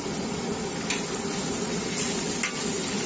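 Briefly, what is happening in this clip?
Chicken leg pieces deep-frying in hot oil in a large iron karahi, a steady sizzle, with a few light metal clinks of a perforated ladle against the pan as the fried pieces are scooped out.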